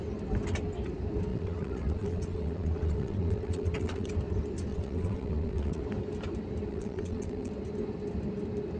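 Inside a jet airliner's cabin as it rolls along the runway after landing: a steady low rumble with a steady engine hum, and scattered light clicks and rattles.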